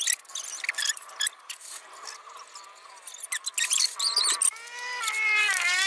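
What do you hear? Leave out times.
High squeaks and short scrapes as a trowel smooths a wet concrete baluster turned by hand on a wooden jig.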